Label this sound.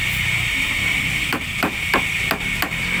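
chisel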